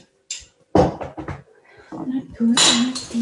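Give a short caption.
Knife and tableware knocking and clinking on china plates while boiled potatoes are peeled and cut.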